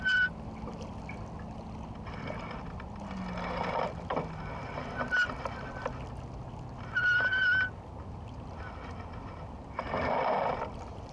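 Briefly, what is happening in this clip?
Steady rush of water along a sailboat's hull under spinnaker, with about ten short high squeaks and a few louder rushing bursts.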